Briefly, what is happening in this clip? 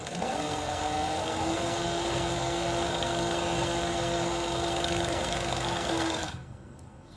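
Industrial overlock machine used for pico edging, stitching in two runs.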